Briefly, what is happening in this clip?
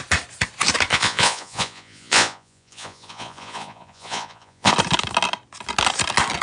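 Plastic DVD cases being handled and stacked, clacking against each other, with the rustle of a paper insert. The sounds come in irregular bursts of clicks and rustling, with short pauses between.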